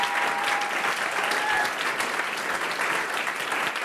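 Audience applauding, a dense steady clatter of many hands clapping, with a voice or two calling out early on.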